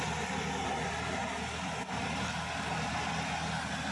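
Sonalika DI 50 RX Supreme tractor engine running steadily under load as it drags a puddling leveller through a flooded, muddy paddy field.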